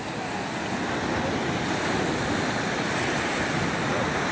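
Small sea waves breaking and washing up over a sandy beach: a steady rush of surf.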